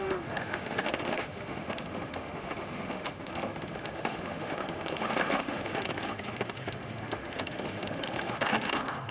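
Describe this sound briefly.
Child's tricycle rolling over asphalt and concrete pavement: a steady gritty rumble from the small wheels, broken by scattered clicks and knocks.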